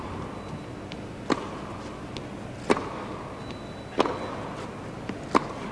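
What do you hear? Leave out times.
Tennis rally: a serve.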